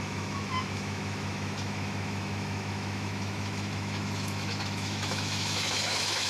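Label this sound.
dump truck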